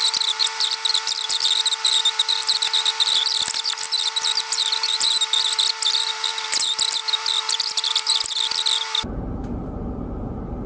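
Fast-forwarded playback of a woman's talking, sped up into a rapid, squeaky high-pitched chatter with a steady whine under it. It cuts off suddenly about nine seconds in, leaving a low steady hum.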